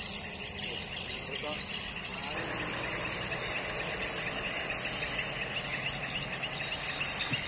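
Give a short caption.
Steady high-pitched chorus of chirring insects, unbroken throughout.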